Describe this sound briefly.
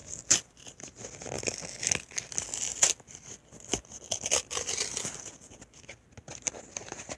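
Pokémon trading-card packaging being torn open by hand: irregular crinkling and tearing of the wrapper, with a few sharp clicks.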